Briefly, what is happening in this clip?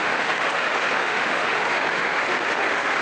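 Audience applauding steadily after a performance.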